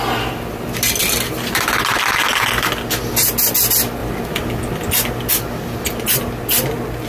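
Aerosol spray paint can sprayed in bursts: one long hiss about one and a half seconds in, then a string of short quick puffs.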